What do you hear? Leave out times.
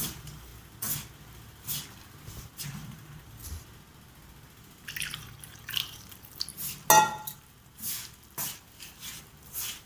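A hand working wheat flour and water into dough in a metal bowl.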